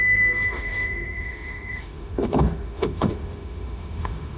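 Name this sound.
car door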